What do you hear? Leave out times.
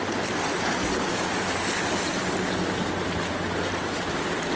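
Pool water splashing and churning from swimmers doing freestyle laps, a steady rush of noise.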